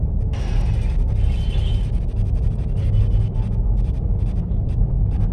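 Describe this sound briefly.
Washi tape and paper being handled and rubbed down by hand: soft rustling and rubbing with scattered light scratches, over a low steady hum.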